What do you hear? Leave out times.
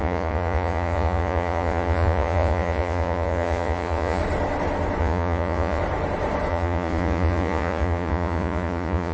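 Vande Bharat Express electric multiple unit running at speed, heard from inside the driver's cab: a steady low rumble with a faint constant high tone.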